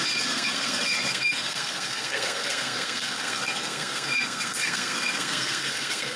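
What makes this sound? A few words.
model train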